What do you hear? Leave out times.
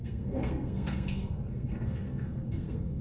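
Hands working wires and connectors inside a light fixture: a few light clicks and rustles, over a steady low hum.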